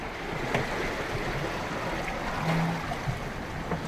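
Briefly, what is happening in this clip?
Wind and sea rushing past a sailing yacht under way on the open ocean, a steady hiss that swells and eases.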